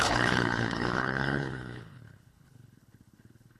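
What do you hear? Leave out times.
KTM 250 enduro dirt bike engine running, with a few sharp cracks.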